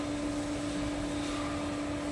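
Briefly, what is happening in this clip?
Hydraulic power unit running, its pump giving a steady hum with a constant whine over a low rumble, with a few faint ticks.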